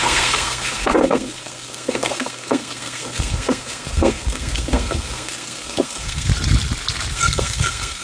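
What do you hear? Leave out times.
Water trickling and splashing, with scattered clicks and knocks.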